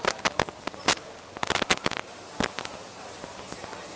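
Clear plastic gift wrapping crinkling close to the microphone as it is handled: a run of sharp, irregular crackles, thickest in the first three seconds.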